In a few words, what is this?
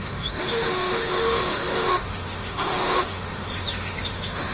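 lathe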